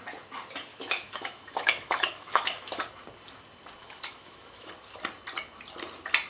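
Huskita puppy lapping water from her bowl: an uneven run of short wet laps and splashes, about two to three a second.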